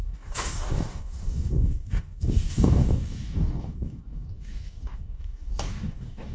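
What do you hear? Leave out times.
Masonry work: a shovel scraping and turning wet mortar, with many short scrapes and knocks over a steady low rumble.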